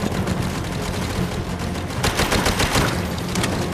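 Rapid gunfire in a film battle soundtrack: rifle and machine-gun shots in quick bursts, thickest about two to three seconds in, over a continuous low rumble.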